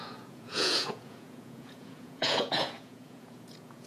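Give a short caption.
A woman coughing into her fist.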